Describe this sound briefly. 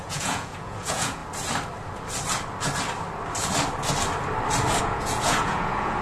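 Knife chopping spring onion on a chopping board.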